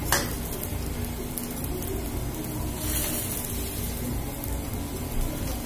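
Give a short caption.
Chicken pieces simmering in water in a steel wok, a steady low bubbling hiss.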